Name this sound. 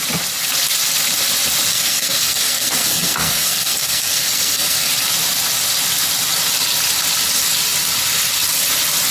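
frying pan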